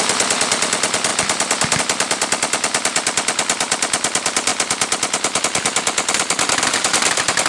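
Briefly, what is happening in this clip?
Machine gun firing full-auto in a long, rapid, continuous burst.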